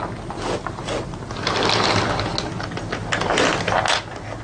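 Toy train cars and track pieces clicking and rattling as a toddler handles them, in irregular bursts about two seconds in and again near the end.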